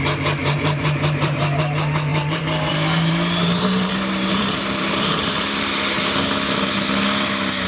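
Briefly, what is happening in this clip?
Super stock pulling tractor's engine, first throbbing at a lumpy idle while hooked to the sled.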